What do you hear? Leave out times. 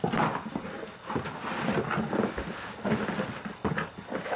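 A cardboard shipping box being opened by hand: irregular knocks and scrapes of cardboard.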